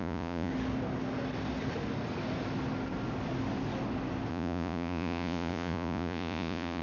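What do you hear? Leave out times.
Loud steady outdoor noise with a low steady hum, like an engine running, and a few faint ticks.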